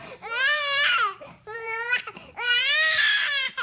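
Baby crying in three wails: a first one, a short one, and a longer one near the end.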